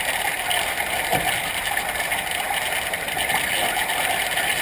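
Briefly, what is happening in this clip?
Steady underwater noise of a swimming pool picked up by a submerged camera, a gurgling hiss of water.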